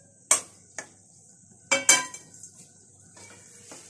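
Frying pan clanking against the rim of an aluminium cooking pot as fried bitter gourd is tipped and knocked out of it: four sharp knocks, two of them close together about one and a half seconds in. Near the end a wooden spoon starts stirring in the pot.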